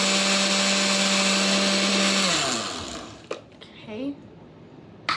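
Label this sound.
blender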